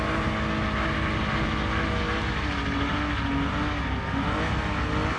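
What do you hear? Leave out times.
BMW E46 3 Series engine held at high revs, its pitch rising and falling again and again, while the rear tyres spin in a smoky burnout and donuts. Under the engine there is a hiss of tyre noise.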